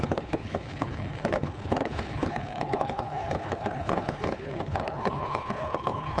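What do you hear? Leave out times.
Fireworks going off in rapid succession, a dense run of sharp bangs and crackles with no pause, with voices from the crowd.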